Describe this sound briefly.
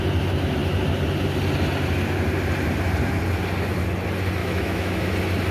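Javatech rice combine harvester running steadily as it harvests, a continuous low engine hum.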